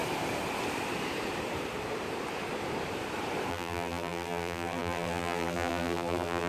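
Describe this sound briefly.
Ocean surf: waves breaking and washing up onto a sandy beach, a steady rushing noise that swells and eases.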